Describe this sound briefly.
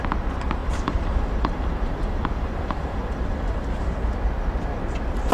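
Tennis balls struck with rackets during a practice rally.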